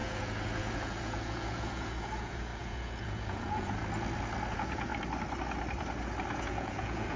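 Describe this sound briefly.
Small bulldozer's diesel engine running steadily, with a knocking, clattering note.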